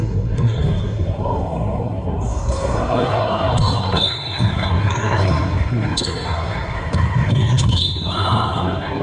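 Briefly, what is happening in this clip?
Basketball game in a sports hall: the ball bouncing on the hardwood court, short sneaker squeaks and players' voices, echoing in the hall.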